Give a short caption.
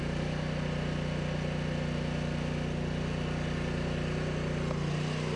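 Kohler engine of a Cub Cadet RZT50 zero-turn mower running steadily just after starting, left running so fresh oil reaches the whole engine and the new fuel filter fills.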